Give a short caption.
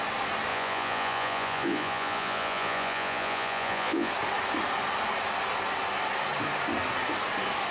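Handheld hair dryer running steadily at one speed, blowing air through a person's hair.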